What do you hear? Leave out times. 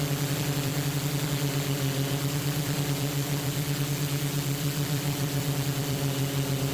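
Brushless motors and propellers of an HMF U580 quadcopter, recorded by the camera on board: a steady buzzing hum of several pitches over a hiss.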